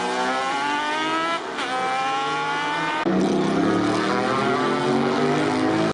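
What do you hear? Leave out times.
Racing motorcycle engines revving hard as the bikes accelerate past, the pitch climbing and dropping again and again with each gear change and as the bikes come and go.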